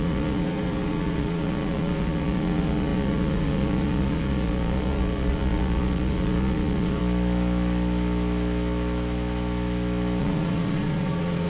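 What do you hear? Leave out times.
Steady electrical mains hum with a stack of buzzing overtones, unchanging throughout.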